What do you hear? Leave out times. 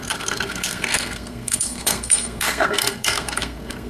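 Steel wheel bolts being spun out by hand from the rear wheel hub of a BMW K1200RS, giving an irregular run of light metallic clicks and clinks with a few brief high rings.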